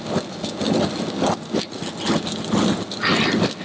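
Pumpkin pieces sizzling in vadouvan oil on a hot stainless-steel plancha, with irregular knocks and taps as more pieces are set down on the steel; a brief louder hiss a little after three seconds in.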